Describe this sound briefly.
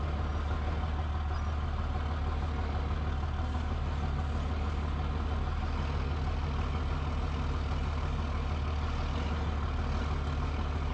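Truck engine running steadily, a constant low hum with no change in speed.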